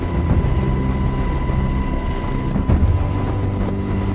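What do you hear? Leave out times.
Helicopter turbine and rotor noise heard from aboard the aircraft: a steady, loud low drone with a constant high whine over it.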